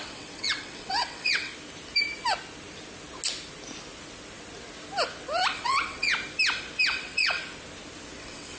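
Lutino Indian ringneck parakeet giving short squeaks that each fall sharply in pitch, in two quick runs of six or seven, with a single sharp click between them.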